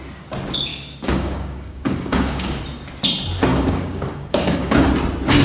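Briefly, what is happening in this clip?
Boxing gloves landing in a sparring exchange: a quick, irregular series of padded thuds, about a dozen, echoing off the tiled walls.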